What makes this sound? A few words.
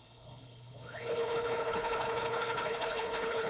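CNC router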